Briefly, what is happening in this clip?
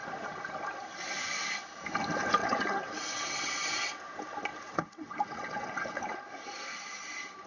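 Scuba diver's breathing underwater.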